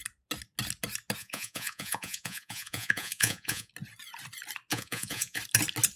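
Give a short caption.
Wire whisk beating two raw eggs in an enamel metal bowl: rapid strokes of the wires clicking against the bowl, stopping briefly a few times.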